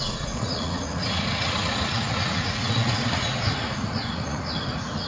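Outdoor background: a steady rush of noise, with small birds chirping in quick falling notes in groups of three, near the start and again toward the end.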